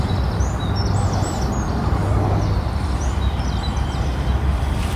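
Small songbirds singing in short chirping phrases, twice, over a steady low background rumble.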